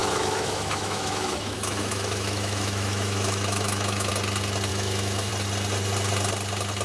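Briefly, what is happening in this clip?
Metal lathe running with a steady motor and gear hum while a pointed HSS tool cuts a fine marking line into a spinning aluminium blank.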